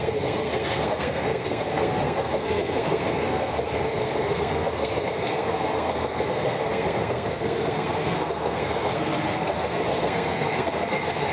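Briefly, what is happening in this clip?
Coaches of an Indian Railways express train running past at close range: the steady, loud noise of steel wheels rolling on the rails.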